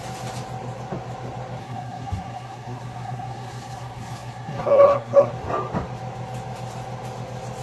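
Steady low machine hum of a kitchen appliance, with two faint steady whining tones above it. A short, loud pitched sound breaks in about four and a half seconds in.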